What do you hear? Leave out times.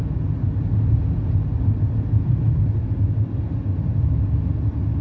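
Steady low rumble of a car heard from inside the cabin while driving: engine and road noise.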